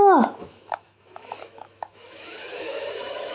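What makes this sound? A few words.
RC car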